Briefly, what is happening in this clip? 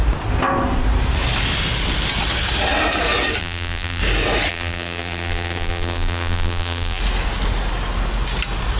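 Beef burgers sizzling in a hot, oiled cast iron grill skillet, a steady frying hiss with the odd clink of metal tongs as they are turned.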